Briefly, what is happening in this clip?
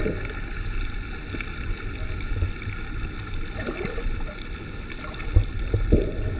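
Underwater ambience heard through a submerged camera: a steady, muffled low rumble of moving water with scattered brief gurgles.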